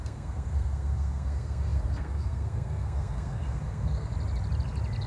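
A steady low rumble, with a rapid, high-pitched trill of short chirps, about a dozen a second, starting about three and a half seconds in, from a small animal.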